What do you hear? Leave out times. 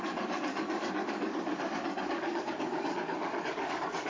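GWR steam tank locomotive working hard as it accelerates.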